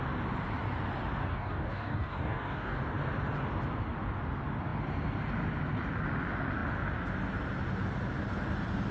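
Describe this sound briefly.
City street traffic: a steady rush of cars driving past.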